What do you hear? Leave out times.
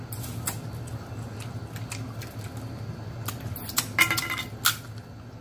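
Eating boiled blue crabs up close: scattered small clicks and cracks of crab shell being picked apart by hand.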